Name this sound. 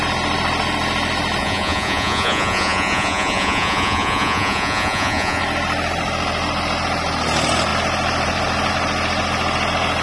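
tractor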